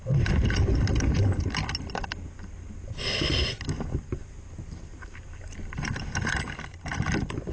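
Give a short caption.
A diver's breathing heard underwater.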